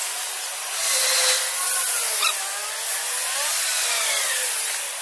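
LPG autogas dispenser pumping gas into a car's tank: a steady hiss with a faint, wavering whine.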